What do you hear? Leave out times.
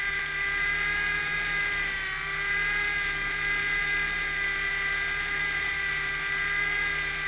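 Thunder Tiger Mini Titan electric RC helicopter in flight, heard from a camera on board: its electric motor and gears whine steadily over the rotor noise.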